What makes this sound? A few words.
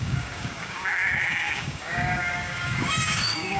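sheep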